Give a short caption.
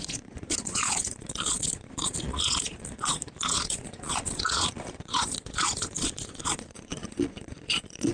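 A mouth biting and chewing crispy fried chicken.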